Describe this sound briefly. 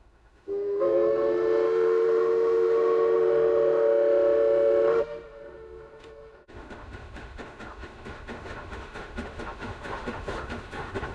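East Broad Top narrow-gauge steam train running with a steady low rumble.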